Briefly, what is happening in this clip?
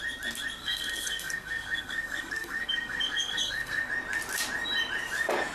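Canary singing a long rolling trill of rapid repeated notes.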